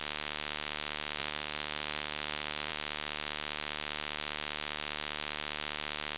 18525Hz-Square
18525Hz, square, squareWave, wave